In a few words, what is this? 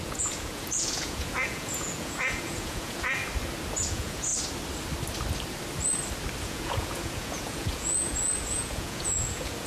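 duck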